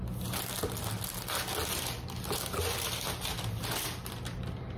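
Tissue paper rustling and crinkling irregularly as a gift box is unwrapped by hand, with a single knock nearly three seconds in.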